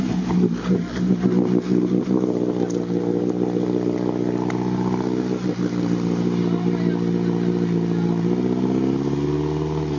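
Off-road 4x4 engine running at steady, fairly high revs under load as a stuck vehicle is hauled out of deep water. Its pitch sags briefly near the end, then picks back up.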